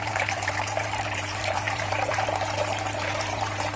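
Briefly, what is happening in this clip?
Small tabletop water fountain running, with thin streams of water falling from a plastic-bottle top into a shallow basin in a steady trickling splash. A steady low hum sits underneath.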